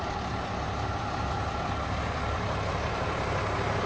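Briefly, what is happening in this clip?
A fire engine's mechanical siren winding down.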